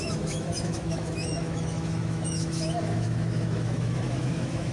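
Small birds chirping, short high chirps in scattered clusters, over a steady low hum.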